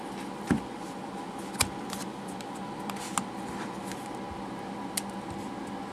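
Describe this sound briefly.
Handling clicks and taps of an OtterBox Defender phone case as its silicone skin is worked around the hard plastic shell: four short clicks.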